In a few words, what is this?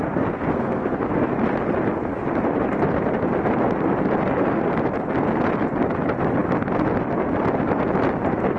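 wind noise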